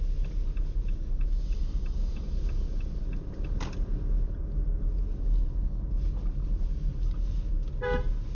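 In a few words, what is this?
car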